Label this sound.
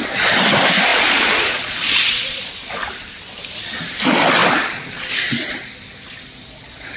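sea waves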